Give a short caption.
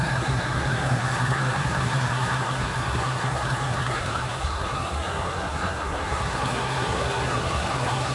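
2016 Ford Mustang Shelby GT350's 5.2-litre flat-plane-crank V8 idling steadily, an even low engine hum with no revving.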